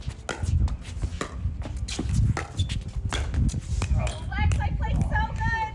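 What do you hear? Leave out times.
Pickleball paddles striking the hollow plastic ball in a doubles rally: a series of sharp pops at irregular intervals.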